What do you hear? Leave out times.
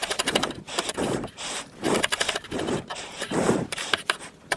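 Kitchen scissors repeatedly snipping through pickled mustard greens on a wooden cutting board, a fast run of sharp clicks with light scraping.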